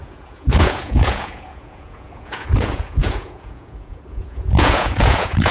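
Hong Kong tram No. 120, a fifth-generation double-decker, running on street track over a steady low rumble, its wheels clanking on the rails. The clunks come in groups of two or three about half a second apart, every two seconds or so.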